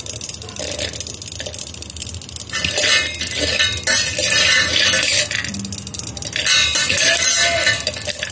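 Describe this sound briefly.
A steel spoon stirs raw peanuts dry-roasting in a stainless-steel electric kettle, no oil. The nuts and the spoon make a dense scraping rattle against the steel bowl.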